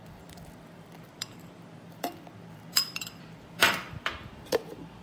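A metal spoon clinking against a stainless-steel mixer-grinder jar about seven times while oil is added, some knocks ringing briefly; the loudest comes a little before four seconds in. The sound cuts off suddenly near the end.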